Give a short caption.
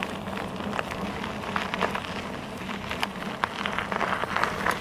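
Lectric XP Lite e-bike ridden over a dirt and gravel track.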